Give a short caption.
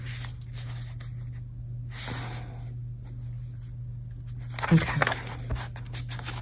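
Paper envelope being torn by hand.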